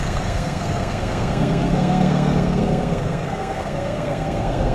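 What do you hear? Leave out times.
ATV engine running under way on a rocky dirt trail.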